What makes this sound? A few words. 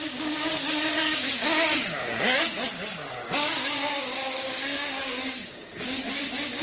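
nitro RC car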